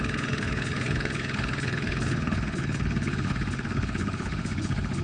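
Single-cylinder diesel engine of a two-wheel walking tractor running steadily with a fast, even chugging beat.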